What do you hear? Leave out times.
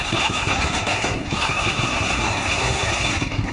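A manual wood lathe runs with a steady, fast-pulsing low drone, and a hand-held turning chisel scrapes and shaves the spinning wooden vase blank.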